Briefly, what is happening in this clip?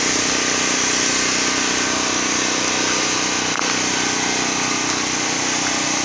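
An engine running steadily with a whine.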